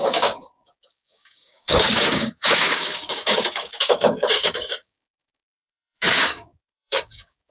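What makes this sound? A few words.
debris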